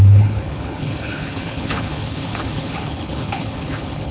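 Scallops sizzling in a hot, lightly oiled frying pan as they are laid in one by one, with light scattered crackles about every half second. A brief low hum pulses once at the very start.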